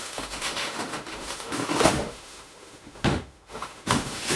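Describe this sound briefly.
Cardboard boxes wrapped in plastic shrink wrap being handled and pulled apart by hand: irregular crinkling and scraping rustles that come in short bursts, stopping and starting throughout.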